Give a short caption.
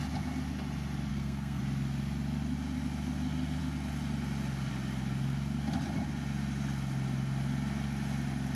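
Diesel engine of heavy earthmoving equipment running steadily at a constant speed.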